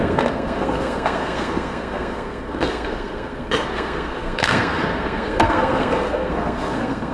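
Ice hockey skates scraping and carving on the ice, with a dull thump at the start and several sharp clacks of sticks and puck, the loudest about five seconds in.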